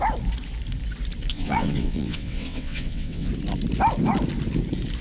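A dog barking in short bursts, about five barks in three groups, the last pair the loudest.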